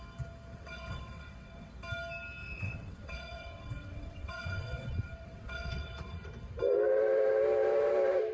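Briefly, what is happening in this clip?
Steam whistle of Canadian Pacific 2-8-0 steam locomotive 3716, a chime of several steady tones.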